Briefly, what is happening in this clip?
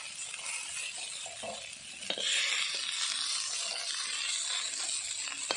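Fish pieces frying in hot oil in an iron kadai, sizzling steadily, with a metal spatula scraping and knocking against the pan as the pieces are turned.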